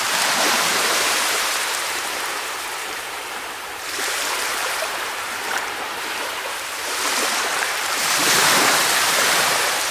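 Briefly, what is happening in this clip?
Ocean surf: waves washing in and breaking against rock.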